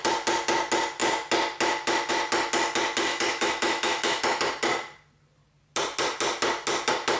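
Rapid, even blows of a white plastic-faced mallet on a reticulated silver cuff over a steel anticlastic stake, about seven strikes a second, each with a short metallic ring, hammering in the anticlastic curve. The hammering stops for under a second about two-thirds through, then resumes.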